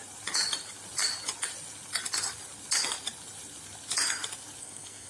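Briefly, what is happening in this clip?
A metal spoon scraping and clinking against a bowl and a saucepan as ketchup is spooned in.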